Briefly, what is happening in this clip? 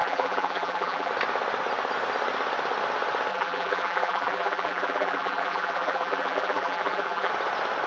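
Rain falling steadily, an even crackling patter.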